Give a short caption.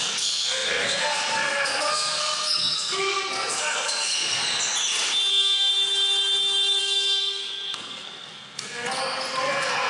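Indoor basketball game: players' voices echoing in a large hall and a ball bouncing on the wooden court.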